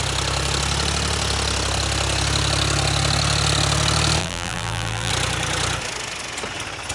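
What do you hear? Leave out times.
Diesel engine of a JCB 3DX backhoe loader running steadily at a constant pitch.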